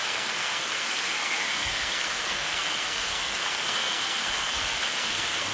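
Steady rushing background noise of the forest, like running water, with a faint steady high-pitched tone running through it.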